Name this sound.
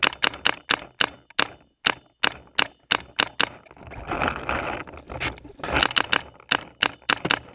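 paintball marker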